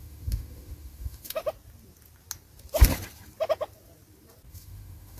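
Southern red-billed hornbill at a seed pile: short clucking notes about one and a half seconds in and again about three and a half seconds in, with one sharp knock between them, like a bill striking the wooden stump.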